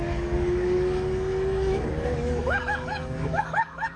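Lamborghini Aventador's V12 engine droning under acceleration, its pitch climbing slowly for about two seconds. Over the engine, from about halfway in, comes a quick run of short high-pitched whoops.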